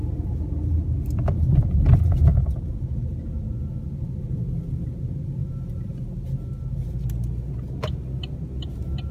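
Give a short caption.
Car cabin road noise: the steady low rumble of a car driving slowly along city streets, heard from inside.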